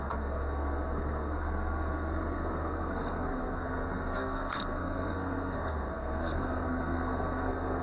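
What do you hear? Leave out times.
Car running along the road heard from inside the cabin: a steady low engine and road hum.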